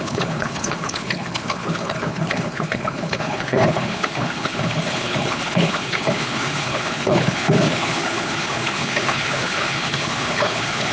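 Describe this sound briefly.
Two pit bulls lapping water from a plastic bowl, a quick, irregular patter of wet clicks.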